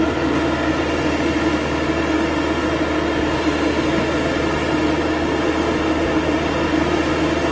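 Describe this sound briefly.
Engine of a boat travel lift running steadily while the lift holds a motor yacht in its slings: an unbroken, even drone with a strong mid-low tone.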